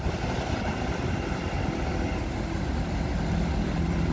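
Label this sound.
excavator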